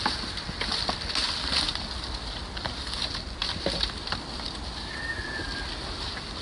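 Rustling and light crackling of dry leaves and twigs as someone moves bent over and handles branches on the ground, with a sharp snap about a second in.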